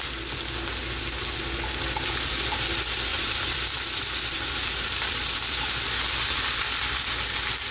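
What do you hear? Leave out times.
Chopped red onion sizzling in hot oil in a nonstick wok: a steady frying hiss.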